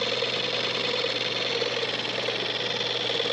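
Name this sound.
air pump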